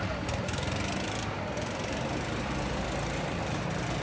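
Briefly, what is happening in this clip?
Go-karts running on an indoor drift track, a loud steady mechanical drone.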